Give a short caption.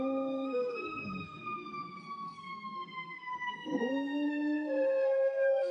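A golden retriever howling in several drawn-out howls along with a siren that wails in slow falling and rising sweeps.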